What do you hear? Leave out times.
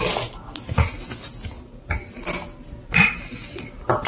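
Wooden rolling pin rolling out pastry dough on a granite countertop: irregular knocks and clacks, mixed with short rubbing strokes.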